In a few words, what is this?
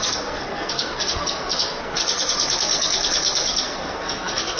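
nuthatch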